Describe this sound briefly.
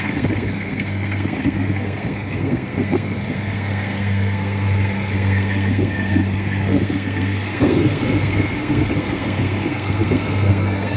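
Rice combine harvester running steadily as it cuts rice, a steady low engine drone with machine noise over it.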